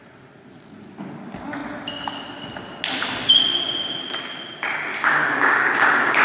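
Table tennis ball clicking off bats and table in a short rally, with its bounces ringing in high pings. From about five seconds in, a louder dense patter of clapping takes over.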